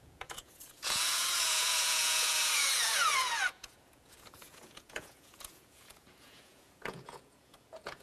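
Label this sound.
electric ratchet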